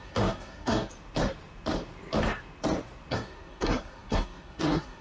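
Trainers landing on a wooden floor during star jumps (jumping jacks): short thuds about twice a second as the feet land out and in, some landings doubled as one foot touches down just before the other.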